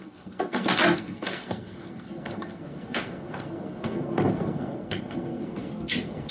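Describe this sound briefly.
A window being opened: a run of knocks and clatter from the handle and frame.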